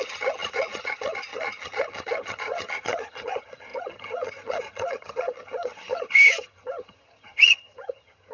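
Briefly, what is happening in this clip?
Tibetan Mastiffs panting rapidly close by.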